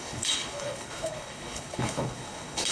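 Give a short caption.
A fork stirring beaten egg in a ceramic bowl, clinking sharply against the bowl several times, over the faint steady sizzle of bread frying in butter in a cast iron skillet.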